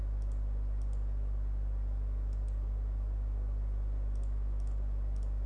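Steady low electrical hum with faint computer mouse clicks over it, about six times, each a quick press-and-release pair.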